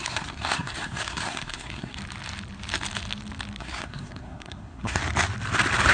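A small plastic-wrapped packet crinkling and rustling as it is worked open by hand. It goes quieter around four seconds in and grows louder again from about five seconds.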